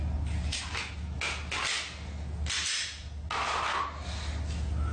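Pretend gunfire in a quick-draw game: about six short, sharp hissing bursts over three seconds, with the later ones lasting longer.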